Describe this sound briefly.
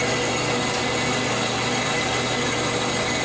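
Horizontal band saw cutting through thick round metal stock with coolant flowing over the cut: a steady running hum under the blade's continuous rasping hiss.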